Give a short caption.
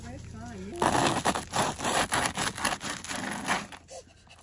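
Bread knife sawing through the hard crust of a crusty loaf on a wooden board.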